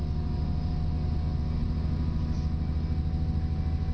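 Cabin noise inside a DB Class 612 diesel railcar under way: a steady low drone from the engines and running gear, with a faint steady whine above it.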